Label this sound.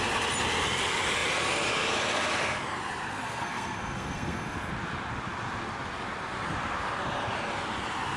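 truck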